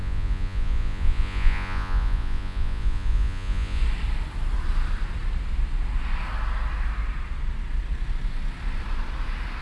cologne, innere kanalstrasse, stadtauswärts im verkehr
innere kanalstrasse stadtauswärts - nach köln nord - verkehr an ampel und anfahrt- nachmittags - parallel stadtauswärts fahrende fahrzeuge - streckenaufnahme teil 05
soundmap nrw: social ambiences/ listen to the people - in & outdoor nearfield recordings